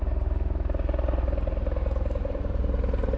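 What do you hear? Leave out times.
Deep, steady engine drone.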